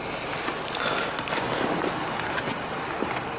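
Steady background hiss with a few faint, scattered clicks and rustles of handling and movement, the first as the headlight switch is turned.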